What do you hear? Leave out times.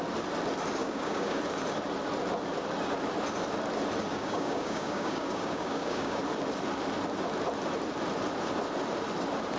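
Cab of a Class 87 electric locomotive on the move: steady running and rail noise.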